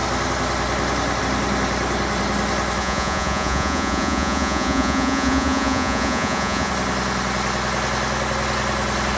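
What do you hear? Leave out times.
Volvo A25D articulated dump truck's six-cylinder diesel running at raised revs as the hydraulics tip the dump body up, ending in a short clunk as it reaches full tip.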